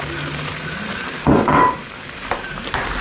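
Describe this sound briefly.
Wooden spoon knocking and scraping in a frying pan as chopped bell pepper is added to a chili of mince, tomatoes and kidney beans and stirred in, over a low sizzle.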